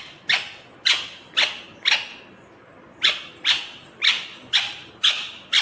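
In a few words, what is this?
parakeet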